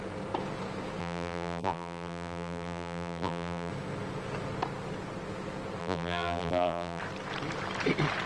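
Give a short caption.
Tennis ball struck back and forth by rackets in a rally.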